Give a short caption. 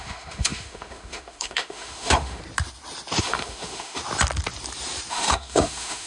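Hatchet splitting kindling on a chopping log.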